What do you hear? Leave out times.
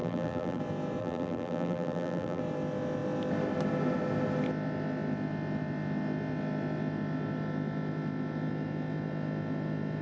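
Steady in-flight cabin noise of an Airbus A330-300: a constant drone from the jet engines and airflow, carrying several steady hum tones.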